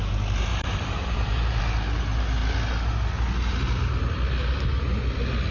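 Wind on the microphone: a steady low rumble under a faint even hiss.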